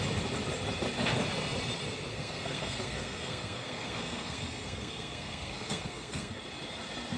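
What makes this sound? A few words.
freight train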